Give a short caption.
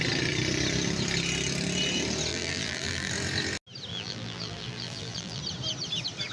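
Bird-market din.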